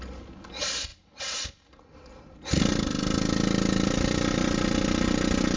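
Pneumatic air hammer hammering on a rusted, seized wheel-bearing snap ring in the front hub, rotating it loose. After two short bursts, it runs in one steady, rapid burst of hammering for about four seconds from a little after two seconds in.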